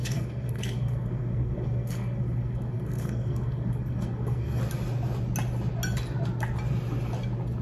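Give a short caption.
Close-up eating sounds: chewing mouthfuls of Caesar salad, with wet mouth sounds and a fork clicking and scraping against a plate at irregular moments, over a steady low hum.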